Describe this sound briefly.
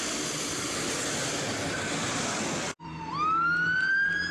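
Emergency vehicle sirens in three cut-together passes. First, a fire officer's Land Rover Freelander's siren wails faintly under traffic noise.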